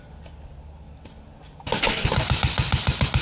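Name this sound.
paintball gun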